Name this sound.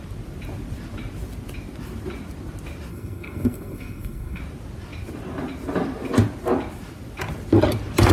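knitting needles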